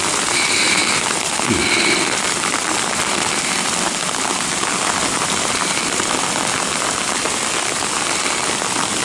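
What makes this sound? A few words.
rain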